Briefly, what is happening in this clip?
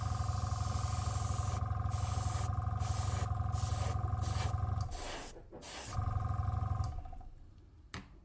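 An airbrush spraying, with its compressor's steady hum and two held tones under the hiss of the air. The air stops and starts several times.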